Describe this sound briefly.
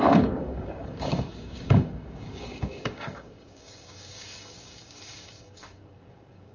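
Pruning shears snipping leafy branches: a handful of sharp, scattered snips, with a stretch of rustling leaves as the cut branches are handled.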